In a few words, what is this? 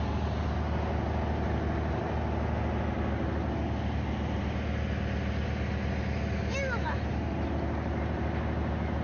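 boat engine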